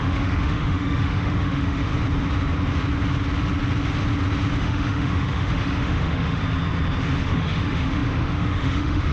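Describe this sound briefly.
Brushless motors and propellers of a multirotor drone, heard from a camera mounted on its frame: a loud, steady hum with a higher whine over rushing air.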